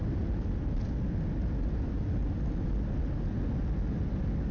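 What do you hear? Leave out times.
Steady, loud cabin noise of a jet airliner rolling down the runway just after touchdown, engines and wheels heard from a window seat inside the cabin.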